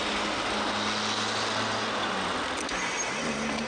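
Rushing wind and tyre noise from a bicycle ridden along an asphalt road, picked up by a bike-mounted action camera, under a low steady hum that drops in pitch about two and a half seconds in. A few sharp clicks come near the end.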